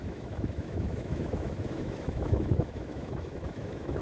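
Wind buffeting the phone's microphone in uneven gusts, over waves washing up the beach.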